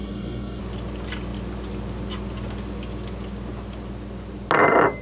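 Low steady hum with faint, irregular ticks as seasoning is sprinkled by hand over a whole raw chicken in a foil-lined dish. About four and a half seconds in comes a sudden loud clatter lasting about a third of a second, then a smaller one.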